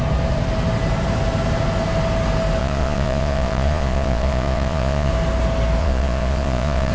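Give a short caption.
A Peterbilt dump truck's diesel engine running, heard from inside the cab, with a steady whine over the low rumble as the bed is being raised.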